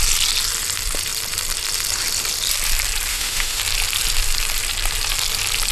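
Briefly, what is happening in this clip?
A salmon fillet sizzling skin side down in hot olive oil in a carbon steel skillet over campfire coals.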